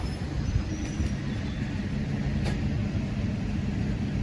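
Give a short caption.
Road vehicle engine idling with a steady low drone.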